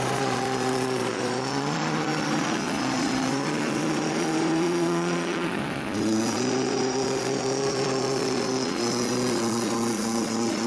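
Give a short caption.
Small off-road 4x4's engine running hard under load as it crawls up a rough dirt track.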